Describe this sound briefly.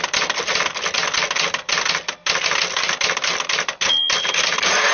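A fast, irregular run of sharp clicks like rapid typing.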